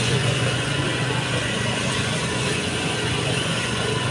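A steady low engine-like hum with an even background hiss over it, unchanging throughout.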